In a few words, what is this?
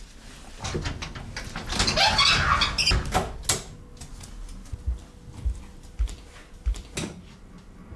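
sliding door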